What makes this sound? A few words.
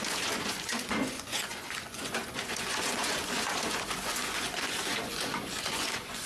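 newspaper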